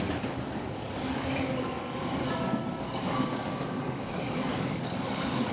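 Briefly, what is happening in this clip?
A long container freight train passes close by, its wagons' wheels clacking over the rail joints in a steady rhythm.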